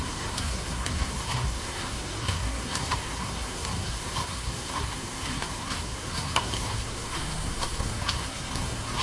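Scroll wheel of a Roccat Kone Aimo Remastered gaming mouse clicking notch by notch as it is rolled, a run of short ticks about two or three a second, unevenly spaced. This is the unrepaired wheel, whose worn stock encoder makes the scrolling stutter, skip lines or reverse.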